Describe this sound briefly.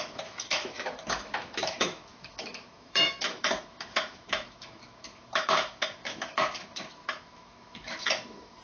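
Cutlery clinking and scraping on plates and dishes.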